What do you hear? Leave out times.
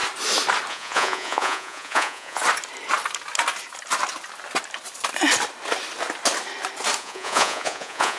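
Quick, uneven footsteps crunching and scuffing on a gravelly rock floor, with scrapes close by as the walker squeezes through a narrow, low rock passage in a crouch.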